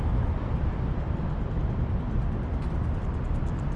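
Steady low rumble of city street noise and traffic, with faint quick light ticks in the second half.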